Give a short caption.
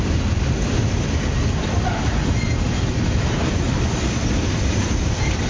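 CSX freight train of covered hoppers and tank cars rolling past at close range: a steady, loud rumble of steel wheels on the rails, with a few faint clanks along the way.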